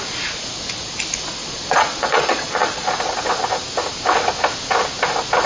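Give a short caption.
Hand screwdriver turning M6 machine screws through a metal mounting bracket into the back of a flat-screen TV. It makes runs of rapid small clicks and scrapes in several bursts, with short pauses between the screws.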